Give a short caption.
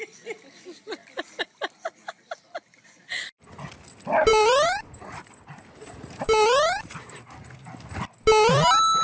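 Dogs growling and yelping.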